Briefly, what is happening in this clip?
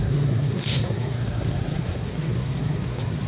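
A steady low motor hum, such as an idling engine, runs throughout. A few sharp clicks cross it.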